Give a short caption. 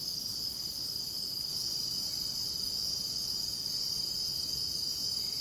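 Night rainforest insect chorus: crickets and other insects trilling in a continuous, steady high-pitched din.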